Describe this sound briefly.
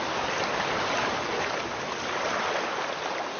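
Sea waves breaking and washing up a sandy beach: three slow surges of surf, each swelling up and falling away again.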